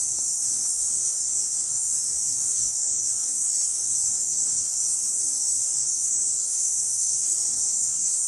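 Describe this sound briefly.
Steady, loud high-pitched shrill of a daytime insect chorus in tropical bush, unbroken throughout.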